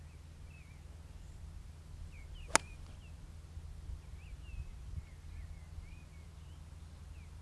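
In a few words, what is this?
golf club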